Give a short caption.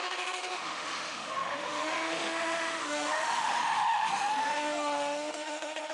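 Drift cars, among them a BMW E30, with engines revving up and down again and again as they slide through the corners, and tyres squealing.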